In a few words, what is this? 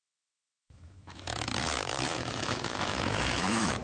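zipper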